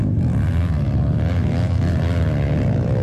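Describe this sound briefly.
Motocross dirt bike engine revving hard under load as it climbs a steep hill, its pitch rising and falling in waves.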